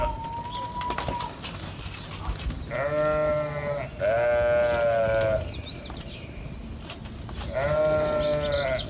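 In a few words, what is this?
sheep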